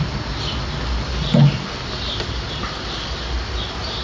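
Outdoor ambience: faint, scattered bird chirps over a steady low background rumble, with a single short knock about one and a half seconds in.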